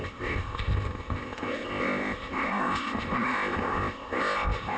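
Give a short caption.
KTM 85cc two-stroke dirt bike engine running under the rider.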